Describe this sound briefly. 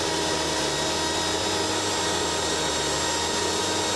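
Bajaj electric mixer grinder with a steel jar running at full speed, powdering biscuits: a steady motor whine over the churning of the jar's contents.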